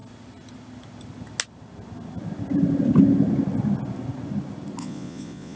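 Small clicks and handling noise from beading materials being worked by hand, the loudest a sharp click about one and a half seconds in, followed by a louder stretch of handling noise lasting a second or two.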